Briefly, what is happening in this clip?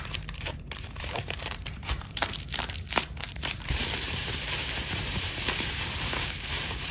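Plastic bubble wrap crinkling and crackling as crystals are wrapped by hand, in many small, uneven crackles.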